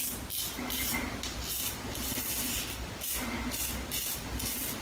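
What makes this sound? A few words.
safety razor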